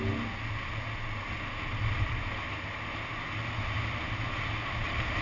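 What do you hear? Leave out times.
Nissan 370Z's 3.7-litre V6 engine being driven hard on a wet track, heard with rushing wind and tyre spray on a camera mounted outside the car.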